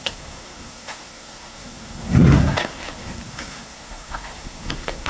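A dull thump about halfway through, then a quick run of sharp cracks near the end as a thumb is pushed into a green bell pepper to pop its stem and core out.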